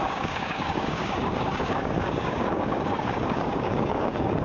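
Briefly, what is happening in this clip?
Snowboard sliding and scraping over packed snow, with wind buffeting the microphone.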